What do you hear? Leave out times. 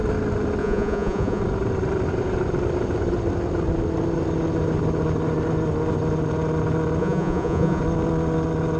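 Yamaha R6 inline-four engine of a micro sprint car heard onboard, running at steady moderate revs.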